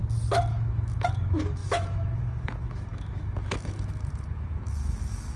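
Monty 20-inch trials bike being hopped and balanced on asphalt: a string of sharp knocks and clicks, some with short squeaks, from the wheels landing and the brakes grabbing. There is a brief hiss about four and a half seconds in, over a steady low rumble.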